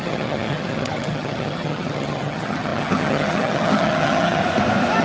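Pitch-side sound of a football match played in an empty stadium: a steady open-air hiss with players' distant voices calling, growing louder in the second half.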